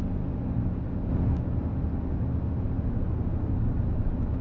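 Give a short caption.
Car engine and road noise heard inside the cabin while driving.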